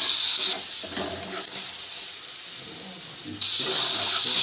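Hot oil sizzling in a kadai as chillies, tomato and garlic are stir-fried with a spatula. About three and a half seconds in, the sizzle suddenly gets louder again as sliced onions are tipped into the hot oil.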